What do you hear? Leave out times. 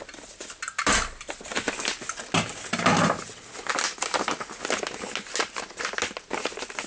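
Polyethylene vapor-barrier sheeting crinkling as it is folded and pressed flat, with sharp hammer-stapler strikes driving staples to hold it.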